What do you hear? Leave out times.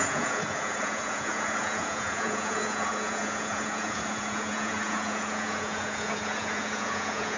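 Heavy machinery running loud and steady, with a high whine over the engine noise.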